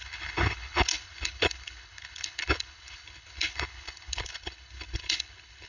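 Wood fire crackling faintly: sparse sharp pops and snaps, the loudest about a second in, past three and a half seconds and past five seconds, with smaller ticks between.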